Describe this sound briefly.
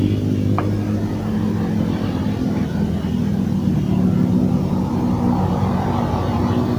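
An engine running steadily, a low even hum.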